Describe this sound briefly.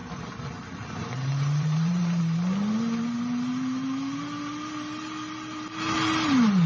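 Countertop blender motor blending a cheese-and-chili sauce.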